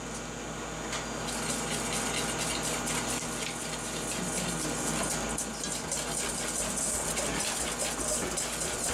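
Wire whisk beating rapidly against a stainless steel mixing bowl, a fast, continuous scraping clatter that picks up about a second in. It is stirring milk into a flour-and-cornstarch base to make a smooth, lump-free cream sauce base.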